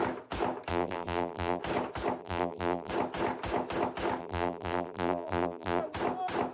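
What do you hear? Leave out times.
Pistol fitted with a drum magazine firing.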